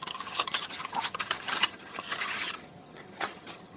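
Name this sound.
plastic packaging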